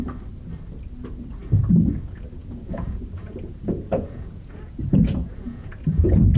Polymer wharf at Hwapo Maeul 화포 마을 부두
...Lunar New Year...mid-winter night...remarkably quiet Korea
전라남도, 대한민국, 25 January, 23:00